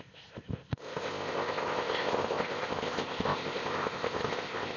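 A pot of water boiling hard over a wood fire, a steady dense bubbling that starts suddenly about a second in. Before it come a few brief soft sounds of hands mixing food in a steel bowl.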